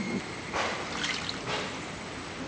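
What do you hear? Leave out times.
Water pouring from a clay bowl into a clay pot of masala-coated sardines.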